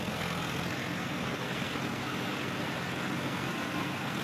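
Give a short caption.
Sonalika DI-50 RX tractor's diesel engine running steadily, heard from the driver's seat as the tractor moves through a flooded paddy field.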